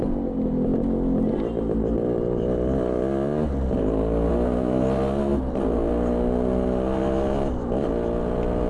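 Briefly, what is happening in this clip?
Yamaha RXZ 132 cc single-cylinder two-stroke engine pulling away and riding on.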